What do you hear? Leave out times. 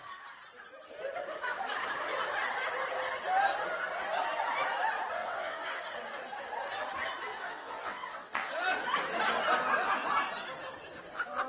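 Several people laughing and chuckling at once, overlapping.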